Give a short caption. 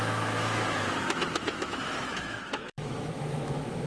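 Toyota Fortuner's engine revving up and down while its wheels spin and dig into loose sand, with grit crackling against the body.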